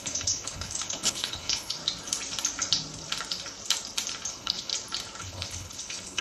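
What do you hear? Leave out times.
Oil sizzling gently over low heat as garlic cloves and green chiles fry: a faint steady hiss with frequent small crackles and pops.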